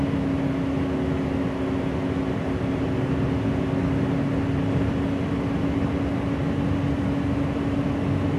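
Steady cabin drone of a Gillig Low Floor city bus under way, heard from inside: engine, ventilation and road noise blended, with one constant mid-pitched hum.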